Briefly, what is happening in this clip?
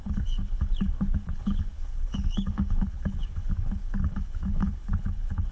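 Fishing rod and reel working a pencil popper on the retrieve.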